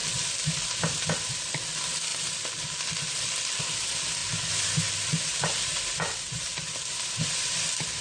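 Chopped onions, garlic and ginger sizzling in oil in a stainless steel pot as a wooden spoon stirs them, with a few sharp knocks of the spoon against the pot.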